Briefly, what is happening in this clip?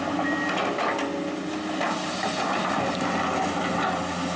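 Komatsu PC200 hydraulic excavator at work: its diesel engine runs steadily under hydraulic load while the bucket digs and scrapes through soil, rock and rubbish, giving repeated irregular knocks and clatter.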